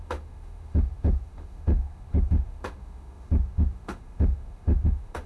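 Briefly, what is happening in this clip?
Deep drum beat.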